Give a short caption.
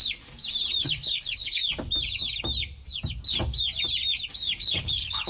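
Several baby chicks peeping continuously.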